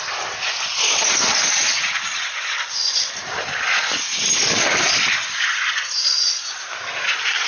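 Dynamic D60 RC glider dynamic soaring at high speed, its airframe whooshing through the air in repeated passes that swell and fade, the loudest about half a second in and again about halfway, some carrying a faint high whistle.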